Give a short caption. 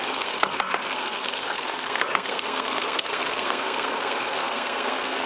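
Chopped onion and garlic sizzling in hot oil in a skillet.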